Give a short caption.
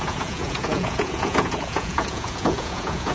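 Rain pelting a car, heard from inside, as a steady hiss with scattered sharp ticks over the low hum of the car's engine.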